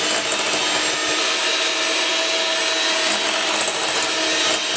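Electric hand mixer running steadily, a motor hum with a steady whine, its beaters creaming butter and sugar in a glass bowl.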